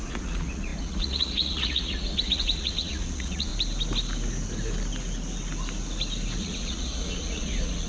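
Birds calling in quick runs of short, falling chirps, thickest in the first half and sparser after, over a steady high insect drone.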